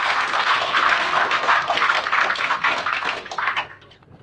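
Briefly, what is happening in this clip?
Audience applauding.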